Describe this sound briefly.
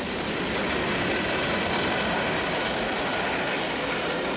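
Empty ethanol tank cars of a freight train rolling past, a steady loud rumble of wheels on rail. High steady wheel squeals come and go over it, and there are a few sharp knocks of wheels over rail joints.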